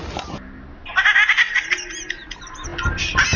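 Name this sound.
dog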